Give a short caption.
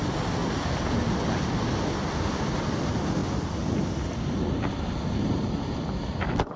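Aerial fireworks firing outdoors.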